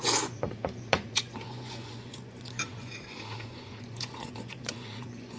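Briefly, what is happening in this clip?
Close-up eating of noodle soup: chewing and mouth sounds, with a few louder slurping bursts and light clicks of a metal fork and spoon against a glass bowl.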